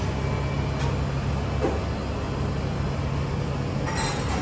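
Steady low mechanical hum over a faint hiss, with a brief clatter about four seconds in.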